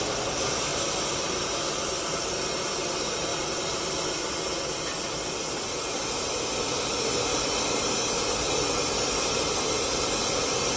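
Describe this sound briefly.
Gas burner firing into a kiln.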